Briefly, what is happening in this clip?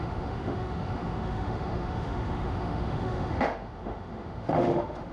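Cats romping and pouncing: scattered soft thumps and scuffles over a steady low rumble of room noise.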